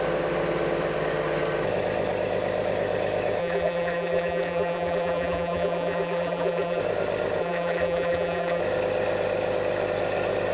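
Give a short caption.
Fishing vessel's engines and fish-pumping machinery running steadily.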